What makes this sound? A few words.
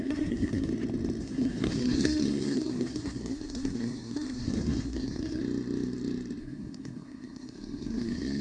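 model airplane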